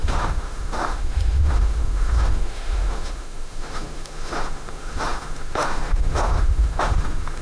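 Footsteps crunching on dry gravel and brush as someone walks at an uneven pace, over a low rumble of wind on the microphone. A few faint short chirps sound about one and a half seconds in.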